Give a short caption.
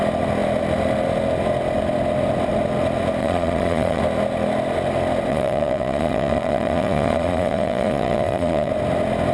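A quarter midget's single-cylinder Honda engine running flat out under racing load, heard close up from on board the car. The engine note holds steady, its pitch wavering only slightly through the turns.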